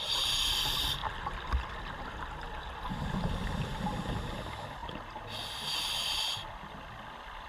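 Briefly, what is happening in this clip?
Scuba diver breathing through a regulator underwater.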